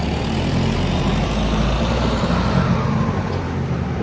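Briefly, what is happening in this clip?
Boat engine running steadily under way, its drone wavering a little, with a continuous rushing noise over it.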